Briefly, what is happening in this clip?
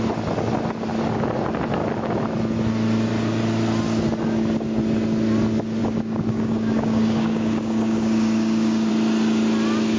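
Motorized outrigger boat's engine running steadily at cruising speed, one unchanging pitch, with water rushing along the hull and outrigger.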